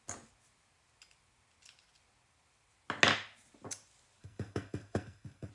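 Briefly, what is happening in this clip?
Small metal clicks, scrapes and knocks of an opened combination padlock's internal parts being handled and pressed back together.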